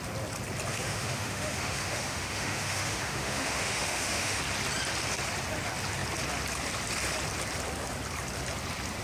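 Steady wash of small waves lapping around a rock in calm sea water, with a low rumble underneath.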